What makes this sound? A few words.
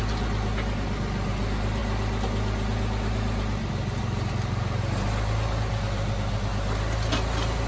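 diesel engine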